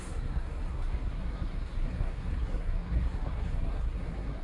Meet, Sony PCM D50 + Soundman OKM II